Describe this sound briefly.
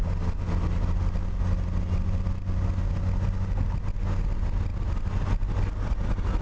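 Steady engine and road noise of a car driving at highway speed, heard inside the cabin as an even low drone.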